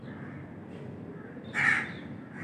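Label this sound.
crow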